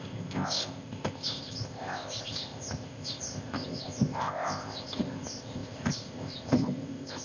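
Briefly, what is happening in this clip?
Small birds chirping repeatedly, with a chicken calling now and then, over scattered sharp clicks and knocks of hands handling parts inside the washing machine's base.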